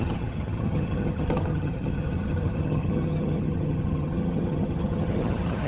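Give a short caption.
Motorcycle engine running as the bike is ridden, heard close up from a camera mounted on the bike, steady and loud throughout.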